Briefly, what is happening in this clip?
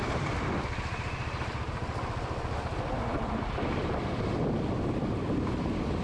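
Royal Enfield motorcycle engine running with a steady low beat as the bike is ridden, with wind noise on the microphone.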